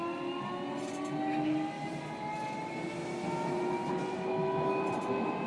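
Onboard running sound of a JR Kyushu 305 series electric train: the Toshiba VVVF inverter and permanent-magnet synchronous traction motors whine in several layered tones that rise steadily in pitch as the train picks up speed, over wheel and rail rumble.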